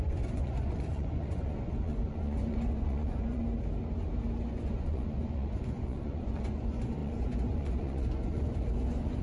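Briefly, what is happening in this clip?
Scania K280CB Fencer bus, with a Scania DC07 (Cummins 6.7-litre) engine and ZF Ecolife gearbox, running, heard from inside the passenger cabin as a steady low rumble.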